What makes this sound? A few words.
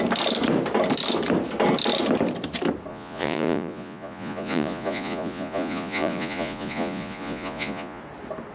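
ratchet wrench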